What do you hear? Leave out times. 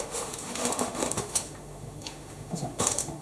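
Rapid light clicking and rustling as grated cheese is scattered by hand onto a slice of bread on a china plate.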